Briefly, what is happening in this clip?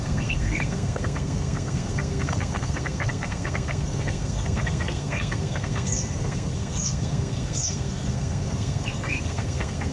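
Birds chirping: short, high chirps scattered through.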